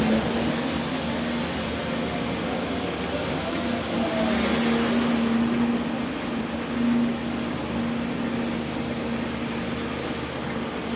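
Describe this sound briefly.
Caterpillar hydraulic excavator running steadily under work. A whine rises and falls in pitch several times as the hydraulics move, and there are a few sharp knocks.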